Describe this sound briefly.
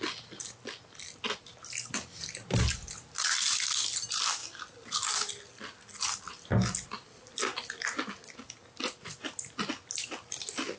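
Crisp fried pani puri shells crunching and cracking as two people bite, break and chew them, with many sharp cracks and several louder crunching bursts.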